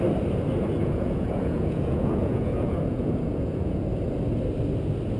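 Wind buffeting an action camera's microphone: a steady, low, fluttering rumble.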